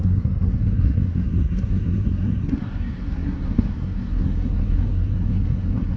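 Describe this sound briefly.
BMW HP4's inline-four engine running steadily.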